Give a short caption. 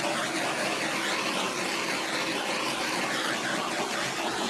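Handheld refillable butane torch burning with a steady hissing flame. Its output is strong, typical of a more powerful burner.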